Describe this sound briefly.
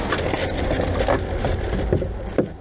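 Rubbish being rummaged through by hand: plastic bags and wrappers rustling and crackling, with scattered knocks and scrapes.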